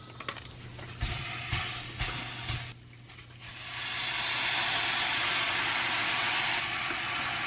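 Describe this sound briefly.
A plastic vacuum pack of sliced sausages and ham crinkles as it is handled.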